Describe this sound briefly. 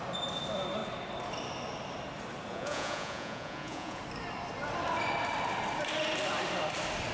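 Badminton play in a large, echoing hall: repeated sharp racket strikes on the shuttlecock and short high shoe squeaks on the court floor, over a steady murmur of voices.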